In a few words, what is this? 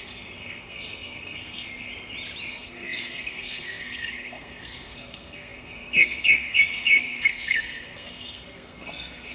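bird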